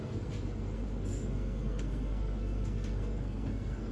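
Inside a PESA EN97 electric commuter train: a steady low rumble and hum, with a few faint clicks.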